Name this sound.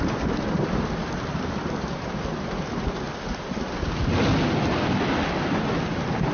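thunderstorm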